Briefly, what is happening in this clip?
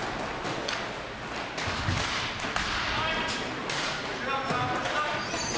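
Ice hockey play: skates scraping on the ice.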